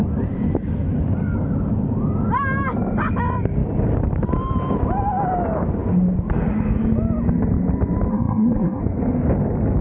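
Roller coaster ride heard from the front seat: steady rushing wind and wheel rumble, with riders whooping and screaming several times. About five and a half seconds in, a low hum joins for a few seconds as the train heads into a steep climb.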